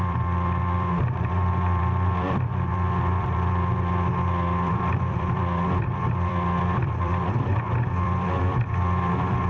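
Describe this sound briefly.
Racing powerboat's engine running hard at high revs, heard from on board over the rush of wind and water.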